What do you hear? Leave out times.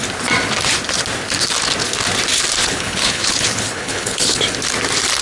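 Thin Bible pages being leafed through: a run of irregular papery rustles and flaps.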